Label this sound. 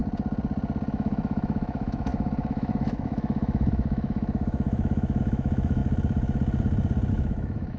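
vehicle engine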